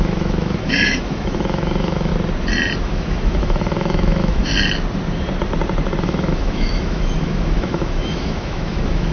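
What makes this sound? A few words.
koala, horse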